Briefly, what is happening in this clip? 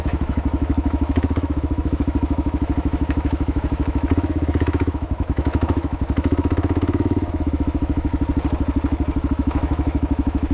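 Kawasaki KLR650's single-cylinder four-stroke engine running at low revs, rising and falling with the throttle several times.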